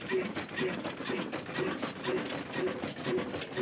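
Old heavy 45 HP stationary diesel oil engine running slowly and steadily. It thuds regularly about twice a second, with the quicker clatter of its valve gear over the top.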